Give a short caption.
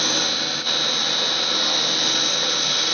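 Small bench polishing machine running steadily, its wheel buffing a knife's metal guard, with a constant high-pitched whine over a low hum.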